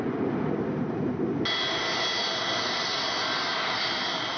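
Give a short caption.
Boeing 727 freighter's rear-mounted Pratt & Whitney JT8D jet engines whining steadily as it taxis, with high tones that slowly rise and fall several times.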